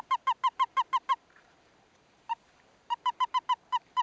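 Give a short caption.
Western toad held in the hand giving its release call.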